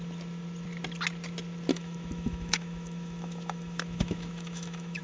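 Scattered small clicks and taps as a Contax G1 camera body is handled and its cover taken off, over a steady low electrical hum.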